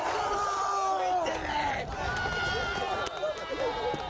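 A group of football players shouting and cheering in celebration, many voices yelling over one another. A sharp click sounds about three seconds in.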